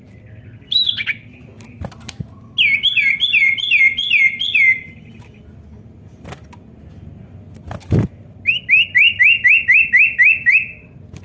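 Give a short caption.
Common iora (cipoh) singing.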